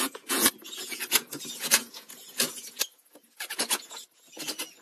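Scattered sharp clicks and knocks, about a dozen at irregular intervals, from hand work with a cordless driver and screws under a wooden tabletop.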